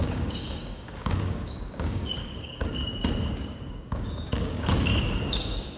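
Basketball being dribbled on an indoor court, a bounce about every half second, with short high squeaks of basketball shoes on the court floor.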